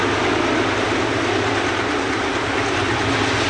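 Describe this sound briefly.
Ex-Burlington Northern GE diesel locomotives hauling a loaded ore train.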